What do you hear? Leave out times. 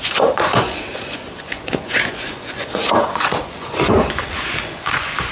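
Large cards being handled, dealt and laid on a table: scattered soft slaps and rustles.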